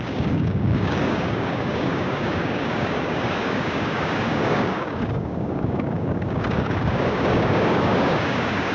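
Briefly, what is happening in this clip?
Loud, steady wind noise rushing over the microphone of a moving bike.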